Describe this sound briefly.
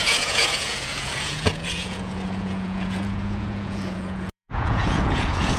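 Steady, loud rushing and rumbling of a driving RC truck and wind on the microphone.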